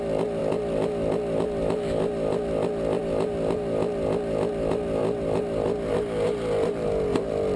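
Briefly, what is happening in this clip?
Dirt bike engine running under load with wind rushing over the microphone, its pitch shifting with the throttle.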